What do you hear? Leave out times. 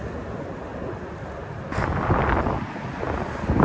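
Wind buffeting the microphone, a steady rumbling rush, with a few brief louder surges.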